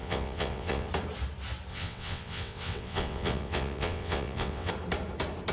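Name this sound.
power hammer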